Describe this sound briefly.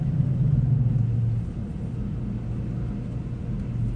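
Ford Focus RS engine heard from inside the cabin, climbing in pitch under acceleration and falling away as the car brakes for corners, several times over.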